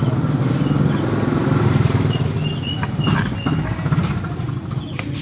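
A vehicle engine's low, rapidly pulsing rumble, growing louder towards the middle and then easing off.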